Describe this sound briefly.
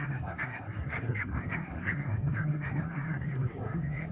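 A flock of young laying ducks quacking, many short calls overlapping in a continuous chatter.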